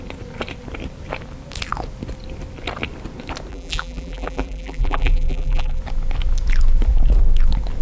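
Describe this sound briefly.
Close-miked mouth sounds of eating soft desserts: wet chewing with many sharp, scattered clicks and smacks, and three stretches of low rumble. A faint steady hum lies underneath.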